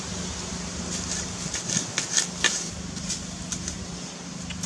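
Light rustling and crackling of dry leaf litter and twigs being handled, with a cluster of sharp clicks and crackles in the middle, over a steady hiss and a faint low hum.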